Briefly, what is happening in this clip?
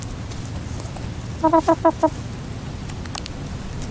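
Backyard hens (Barred Plymouth Rock and Golden Comet) clucking quietly while foraging: a few soft, wavering low murmurs.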